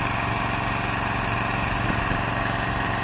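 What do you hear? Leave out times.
An engine running steadily at a constant speed, an even drone with no change in pitch.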